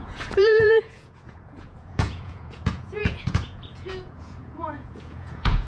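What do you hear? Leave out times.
A basketball bouncing and striking over and over, irregularly, with boys' voices talking and calling out.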